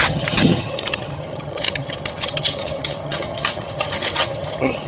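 Foil booster-pack wrapper crinkling as a stack of trading cards is pulled out, followed by a few light scattered clicks and taps.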